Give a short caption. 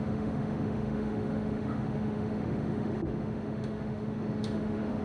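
Steady low hum of room tone.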